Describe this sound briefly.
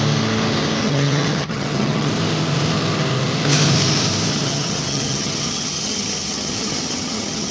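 Minced meat sizzling steadily in hot oil in an aluminium pressure cooker, with a low steady hum underneath.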